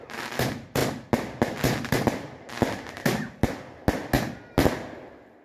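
A multi-shot firework cake firing in rapid succession: a sharp bang about three to four times a second, each shot fading out with a crackle. There is a short pause about four and a half seconds in before the shots resume.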